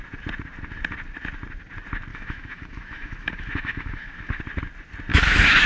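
Irregular small knocks and rattles from an action camera jolting along a dirt trail, over a steady hiss. About five seconds in, a loud, rough rubbing noise on the camera's microphone lasts nearly two seconds as something presses against the lens, and cuts off just before the end.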